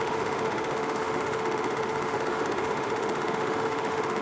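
Film projector running: a steady, rapid mechanical clatter over a constant hum.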